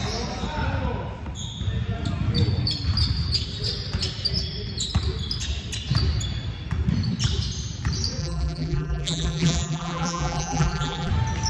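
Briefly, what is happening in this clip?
Basketball game play: a ball bouncing on a hardwood gym court, with players' indistinct calls and shouts, all echoing in a large gym.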